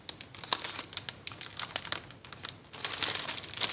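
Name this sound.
plastic wrap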